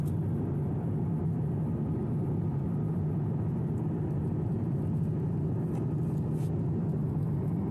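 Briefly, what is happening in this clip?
Steady, even rumble of an airliner cabin in cruise flight: jet engine and airflow noise heard at a window seat.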